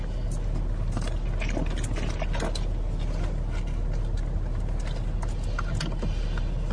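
Steady low rumble inside a car's cabin, with scattered light clicks and taps; the sharpest clicks come about five and a half and six and a half seconds in.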